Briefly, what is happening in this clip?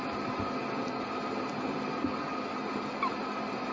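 Occasional light clicks and handling noises as multimeter test probes are touched to the legs of small power transistors, over a steady background hiss.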